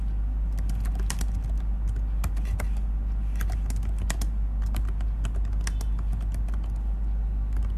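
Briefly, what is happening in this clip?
Typing on a computer keyboard: irregular runs of key clicks.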